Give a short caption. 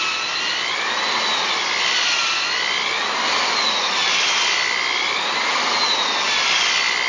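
Cordless drill spinning a Flex-Hone ball hone inside a Honda D15B cylinder bore, honing the walls to a crosshatch.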